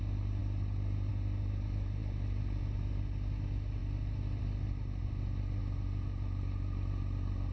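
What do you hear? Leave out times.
Suzuki Hayabusa's inline-four engine running at steady, unchanging revs as the bike rolls slowly, with a constant low hum and a steady rush of road noise.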